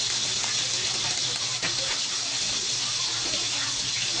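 Tap water running steadily into a sink or basin as hands wash something in it, with a few light clicks and knocks.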